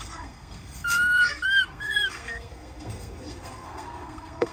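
Baby macaque giving high-pitched calls: one longer call about a second in, then two short arched calls close together. A single sharp tap near the end.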